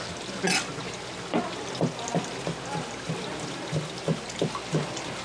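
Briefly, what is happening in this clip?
Kitchen knife slicing sea cucumber on a plastic cutting board: irregular knocks of the blade on the board.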